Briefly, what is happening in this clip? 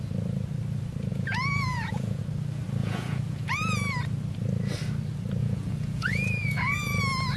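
Mother cat purring steadily.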